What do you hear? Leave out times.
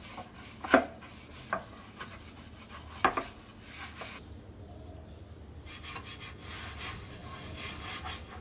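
A hand rubbing olive oil into wooden trays: quiet rubbing of palm on oiled wood.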